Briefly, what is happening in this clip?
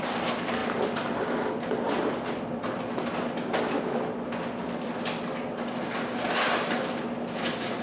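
A wall clock being handled: irregular rustling, rubbing and light knocks from hands moving it.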